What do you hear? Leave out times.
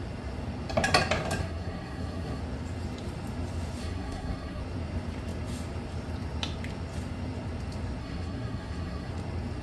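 Utensil scraping diced cooked meats out of a bowl into a stockpot of beans: scattered light scrapes and clicks.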